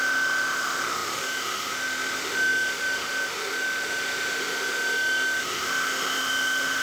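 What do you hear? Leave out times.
Hair dryer running steadily: an even rush of blown air with a steady high-pitched whine.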